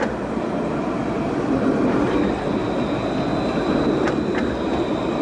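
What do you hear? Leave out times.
Low-floor electric tram approaching and passing close by.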